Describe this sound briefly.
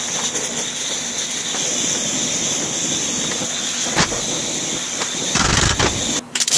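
TIG welding arc hissing steadily on steel.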